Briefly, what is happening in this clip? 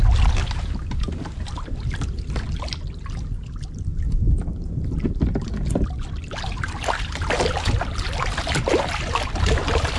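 Water lapping and splashing against the hull of a Hobie Pro Angler pedal fishing kayak under way, with many short knocks and clicks.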